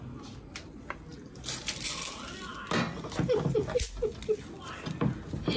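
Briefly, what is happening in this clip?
Intermittent handling sounds from a disposable aluminium foil roasting tray loaded with vegetables.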